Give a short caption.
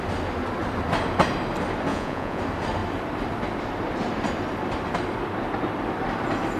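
JR West 103 series electric commuter train pulling away over pointwork, its wheels clacking over rail joints and switches and fading steadily into the distance.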